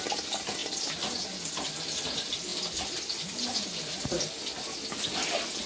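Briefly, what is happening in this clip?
Ground coconut paste being poured into a big aluminium pot of chicken curry gravy, liquid pouring and splashing steadily with small crackles. This is the last step of the gravy, the coconut going in.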